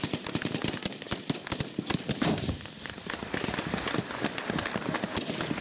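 Sustained, irregular small-arms gunfire: many overlapping shots, several a second, with a denser, louder cluster about two and a half seconds in.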